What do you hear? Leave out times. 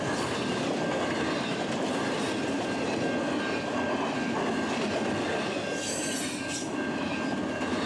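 Loaded double-stack intermodal container cars rolling past close by, with a steady rumble and clatter of wheels on rail.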